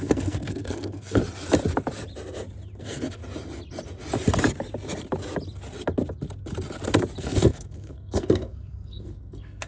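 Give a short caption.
Cardboard packaging and plastic parts being handled.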